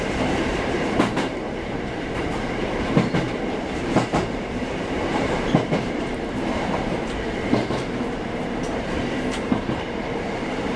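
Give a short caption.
Mizushima Rinkai Railway diesel railcar running along the track, heard from inside the cab: continuous rolling and engine noise with a steady hum and irregular sharp clicks of the wheels over rail joints, and wind rushing in through the open windows.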